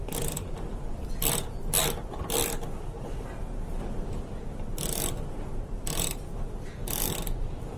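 Hand ratchet clicking in about seven short bursts as bolts on a motorcycle's tank side cover are tightened, with a pause of about two seconds in the middle.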